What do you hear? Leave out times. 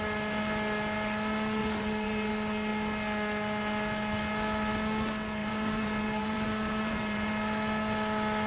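Wild Hawk RC airplane's motor and propeller running at a steady throttle in flight: a constant hum with a high whine above it, heard close up from a camera mounted on the plane.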